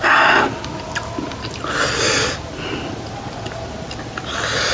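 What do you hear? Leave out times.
Close-miked chewing of steamed buffalo-meat momos, with many wet mouth clicks and lip smacks and a few longer breathy sounds between bites.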